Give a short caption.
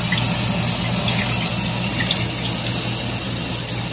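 Water spraying from a hand-held RV shower head in a steady stream, its flow smoothed by a newly fitted accumulator tank.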